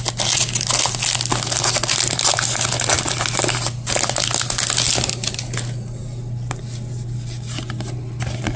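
Foil wrapper of a Pokémon card booster pack crinkling as it is torn open and the cards are slid out. The crinkling stops about halfway through, leaving only a few faint ticks of cards being handled.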